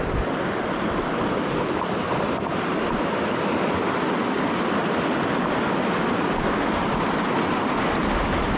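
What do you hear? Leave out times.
River water rushing steadily over rocks, an even, unbroken rush.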